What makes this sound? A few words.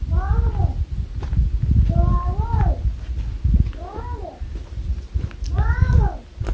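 animal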